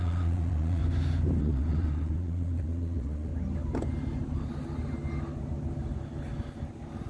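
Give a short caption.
2021 GMC Yukon XL's engine idling steadily after a remote start, a low hum heard from close behind the vehicle.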